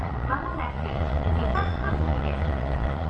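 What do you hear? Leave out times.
Sotetsu 20000 series electric train running at speed, heard from inside the cab: a steady rumble of wheels on rails with a motor hum.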